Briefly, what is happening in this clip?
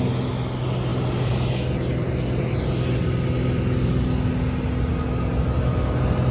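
The piston engine and propeller of a single-engine Cessna running steadily at climb power, heard as a loud, even drone inside the cabin.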